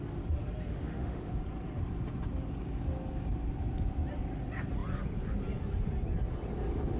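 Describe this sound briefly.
Background ambience of people talking and a vehicle engine running steadily, with some wind on the microphone.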